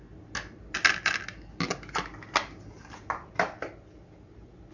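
Light clicks and knocks of kitchen utensils and containers being handled, about ten at irregular intervals, then quieter near the end.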